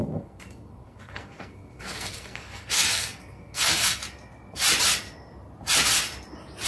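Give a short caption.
A person bouncing on a backyard trampoline.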